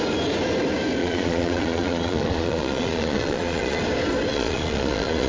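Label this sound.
freight train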